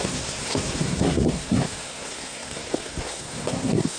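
Footsteps on a dirt trail, a series of soft thuds that grow fainter as the walker moves away, over a faint steady outdoor hiss.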